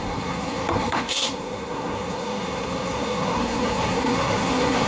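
A couple of small plastic clicks and a brief rustle about a second in as servo leads and a servo tester are handled, over a steady machine hum with fan-like noise that slowly grows louder.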